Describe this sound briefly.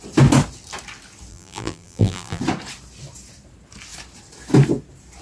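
A bagged stack of comic books being handled and shifted on a table: a few short knocks and rustles.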